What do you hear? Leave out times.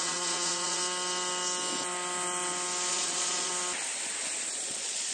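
Spray paint hissing steadily as it is sprayed onto a model car body.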